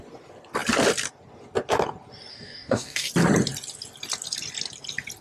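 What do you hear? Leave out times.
Water from a kitchen faucet splashing over freshly shucked oysters held under the stream, spattering unevenly as the shells are turned, with several short louder splashes or knocks.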